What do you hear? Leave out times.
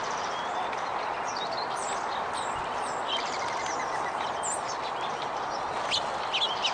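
Small songbirds, sparrows among them, giving many short, high chirps and call notes scattered throughout, over a steady background hiss.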